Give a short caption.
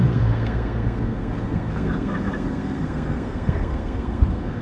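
A motor vehicle passing on the street over steady traffic hum.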